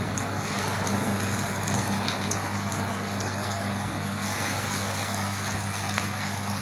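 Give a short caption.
Moong dal batter fritters deep-frying in hot oil: a steady sizzle with scattered small pops and crackles, over a low steady hum.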